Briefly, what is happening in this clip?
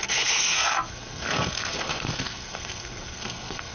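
Hand masonry work on concrete block close by: a quick run of about a dozen sharp, evenly spaced taps.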